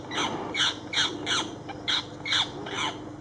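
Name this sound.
cuckoo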